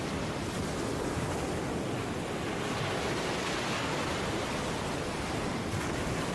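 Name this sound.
rushing noise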